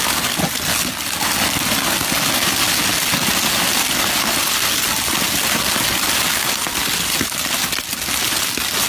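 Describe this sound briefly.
Plastic snack wrappers crinkling and crackling as a troop of macaques tears at and eats packaged snacks.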